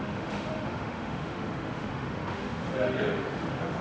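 Indistinct voices of people talking over a steady background hum, the voices rising a little about three seconds in.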